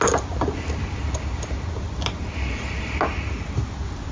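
Sharp metallic clicks and light taps as a small steel flanged bearing is pressed by thumb into a bore in an aluminium plate on a bench. There are two louder clicks about three seconds apart, with fainter ticks between them. The bearings are a tighter fit than a hand push will seat.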